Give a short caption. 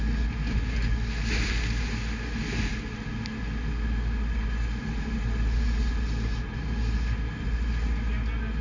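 Sportfishing boat's inboard engines running with a steady low rumble, mixed with wind and rushing sea water.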